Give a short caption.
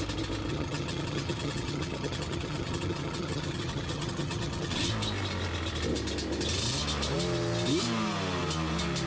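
Yamaha Banshee's 350 cc two-stroke twin engine under way.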